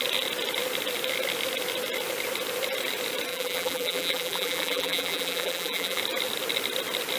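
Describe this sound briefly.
Steady underwater rushing noise with a constant hum, picked up by a lure-mounted action camera as it is pulled through the water on a fishing line.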